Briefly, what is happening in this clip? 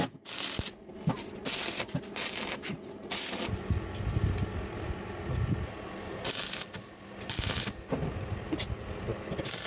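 Stick (arc) welder laying short tack welds on sheet steel: a run of brief, irregular crackling, hissing arcs, with a few sharp hammer taps on the metal.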